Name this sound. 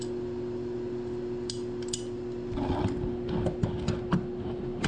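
furnace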